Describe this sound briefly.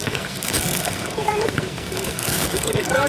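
Young players' and onlookers' voices calling out during a footnet (nohejbal) rally, with scattered sharp knocks of the ball being kicked and bouncing.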